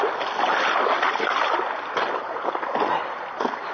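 Creek water running steadily, a soft rushing that fades a little toward the end, with a couple of short sharp knocks from handling, one about two seconds in and one near the end.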